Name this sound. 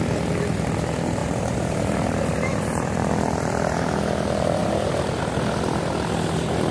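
aircraft engine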